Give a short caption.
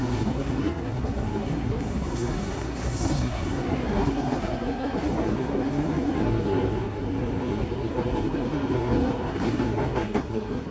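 Union Pacific double-stack intermodal freight train's well cars rolling past close by: a loud, steady rumble of steel wheels on rail, with irregular clacking over the rail joints.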